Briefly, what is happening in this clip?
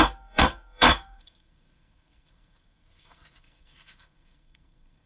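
A short burst of metallic clattering.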